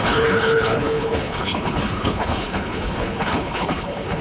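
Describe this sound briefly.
A train going by.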